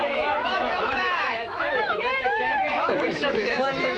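Several people talking excitedly over one another in a crowded group greeting, no single voice clear.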